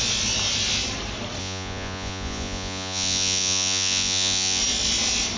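Water spraying from a hose, a hissing rush that stops about half a second in and returns for a couple of seconds midway, over a steady low mechanical hum.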